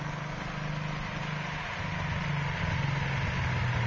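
Toyota Supra Mark II's engine running as the car approaches, getting louder from about two seconds in, its note sliding lower near the end.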